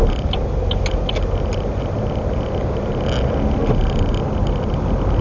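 Steady road and engine noise heard from inside a moving car.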